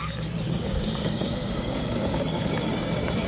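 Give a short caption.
Small battery-powered ride-on vehicles, a motorized cooler with an 800-watt electric motor and children's electric ride-on toys, driving over gravel toward the listener. Tyres crunch on the gravel and there is a thin high whine, growing steadily louder.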